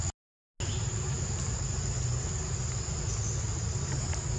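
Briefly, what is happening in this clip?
Insects trilling in a steady, continuous high tone over a low rumble, with a few faint clicks.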